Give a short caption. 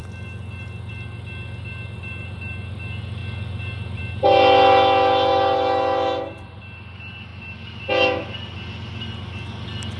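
Union Pacific diesel freight locomotives approaching and passing a grade crossing. The air horn sounds a long blast, a short one, a longer blast.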